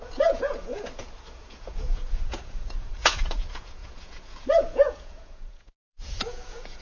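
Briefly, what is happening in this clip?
A hatchet hammering on the back of a knife driven into a goat's rib section on a wooden chopping stump.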